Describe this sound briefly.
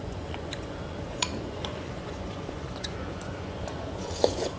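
Close-miked eating sounds: mouth sounds of eating spoonfuls of chicken manchow soup, with scattered sharp clicks of a spoon against a glass bowl.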